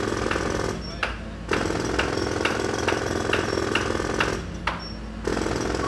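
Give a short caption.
Jackhammer hammering in three stretches separated by short pauses.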